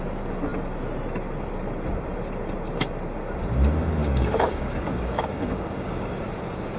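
Suzuki Jimny engine idling steadily, heard from inside the cabin, with a short rise and fall in pitch about three and a half seconds in and a few light clicks.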